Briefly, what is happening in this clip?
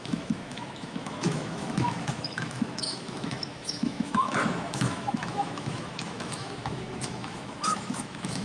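Several basketballs bouncing on a concrete court, an irregular patter of overlapping thuds with no steady rhythm.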